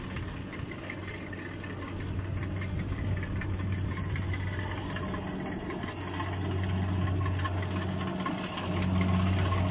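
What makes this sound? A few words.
combine harvester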